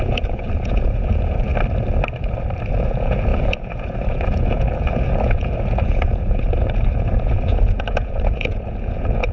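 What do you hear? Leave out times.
Cyclocross bike rolling over muddy, bumpy grass at race pace: a heavy low rumble of wind on the bike-mounted microphone and tyres on the ground, with frequent small clicks and rattles from the bike over the rough surface.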